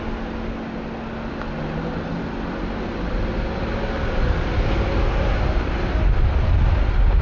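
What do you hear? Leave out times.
Wind buffeting on the microphone.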